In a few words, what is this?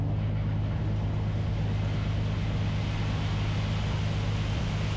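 grain auger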